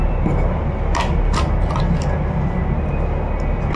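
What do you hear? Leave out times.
Clicks and taps of hands handling cardboard phone packaging and its plastic accessories.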